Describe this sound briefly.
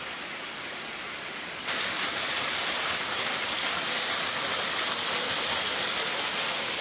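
A multi-tiered cascading waterfall rushing steadily.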